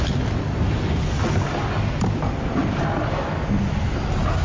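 Steady background noise of a factory assembly floor, with one sharp click about two seconds in.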